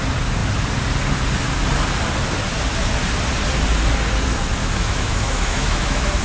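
Steady hiss of heavy rain with a low rumble of motorcycles and traffic running nearby.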